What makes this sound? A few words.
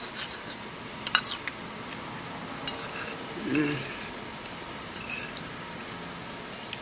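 fork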